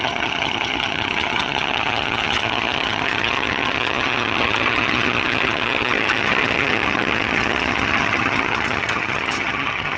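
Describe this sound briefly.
Ghazi 65 hp tractor's diesel engine running steadily while it drives a wheat thresher, with a fast low throb from the engine and a steady rushing noise from the turning thresher drum and fan.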